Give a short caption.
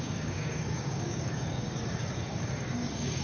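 Outdoor ambience: birds calling now and then over a steady high-pitched hum.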